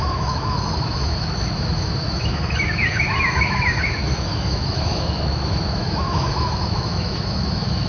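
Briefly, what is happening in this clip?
Steady high-pitched drone of insects such as crickets or cicadas.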